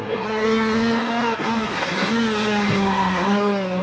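Rally car engine held at high revs while the car is driven hard through a bend on a tarmac stage, the engine note dipping briefly twice and picking up again, with tyre noise over it.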